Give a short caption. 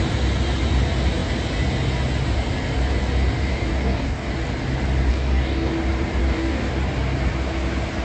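Transperth C-series electric multiple-unit train (Alstom) moving along the platform, with a steady low rumble of wheels on rails and running gear as its cars pass.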